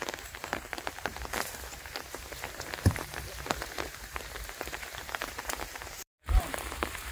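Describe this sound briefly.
Steady rain, with fine drops pattering densely.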